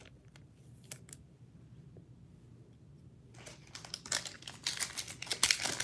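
Foil trading-card pack crinkling as it is picked up and handled, starting a little past halfway and getting louder; before that, only a few faint clicks.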